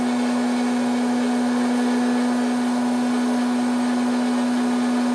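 Silvercrest 1200 W hot-air popcorn maker running, its fan blowing with a steady hum while the kernels heat before any have begun to pop.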